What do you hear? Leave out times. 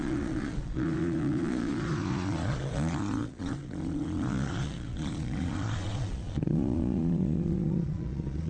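Enduro dirt bike engines revving hard and unevenly, the pitch rising and falling as the throttle is worked on a steep dirt hillclimb.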